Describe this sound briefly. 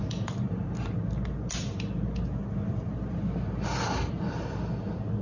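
Plastic twin-tip alcohol markers being handled on a desk.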